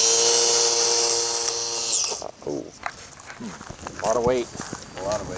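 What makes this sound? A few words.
RC airplane motor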